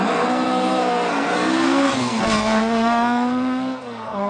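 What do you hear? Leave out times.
Classic Ford Escort rally car's engine at hard throttle: revs held high.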